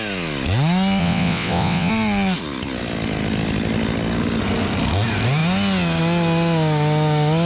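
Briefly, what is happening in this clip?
Two-stroke chainsaw cutting through dead oak.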